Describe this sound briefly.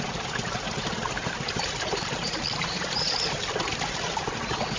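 Steady rush of a waterfall with small birds chirping now and then over it.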